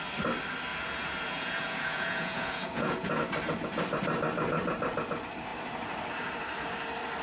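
Toy hauler's electric bunk-bed lift running as the bunks lower, a steady motor sound. From about three seconds in to about five and a half seconds a fast run of ticking rattles over it, and near the end it settles into a steady hum.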